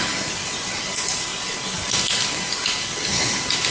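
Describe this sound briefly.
Sparse clicks from a computer mouse and keyboard while a value is entered in a software field: a handful of short single clicks spread out with near silence between them.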